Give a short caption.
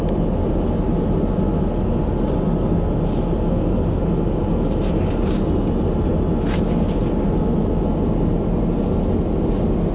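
Steady low drone of an airliner in flight, engine and airflow noise, heard inside the aircraft lavatory.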